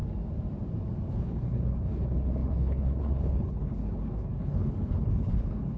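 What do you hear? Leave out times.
Car cabin noise while driving in city traffic: a steady low rumble of engine and tyres heard from inside the car, with a few faint clicks.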